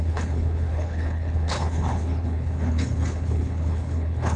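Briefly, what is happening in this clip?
Backhoe loader's diesel engine running steadily with a low rumble while the backhoe arm digs, with scattered short clanks and scrapes from the bucket and linkage.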